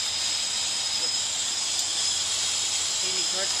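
Steady rushing roar of a jet airliner in flight, heard from inside the lavatory, with a thin, steady high whine over it.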